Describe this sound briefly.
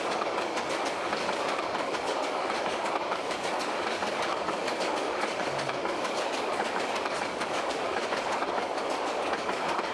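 Diesel locomotive of an express passenger train passing close by.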